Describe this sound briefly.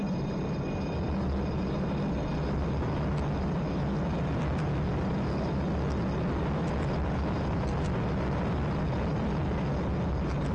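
MBTA Red Line subway train pulling into the station: a loud, steady low rumble of the cars on the track.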